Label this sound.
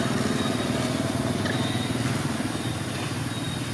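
motor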